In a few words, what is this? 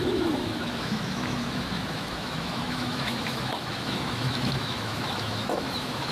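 dove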